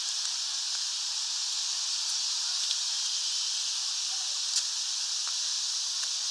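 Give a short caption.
Steady high hiss of light rain, with a few sharp taps.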